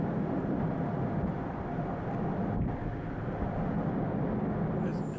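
Vehicle driving slowly along a paved road: steady engine and tyre noise, with a single bump about three seconds in. The sound fades out just before the end.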